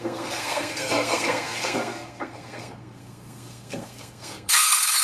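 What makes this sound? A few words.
band saw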